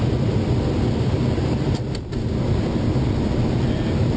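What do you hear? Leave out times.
Steady rush of airflow over an engineless glider in flight, buffeting the microphone.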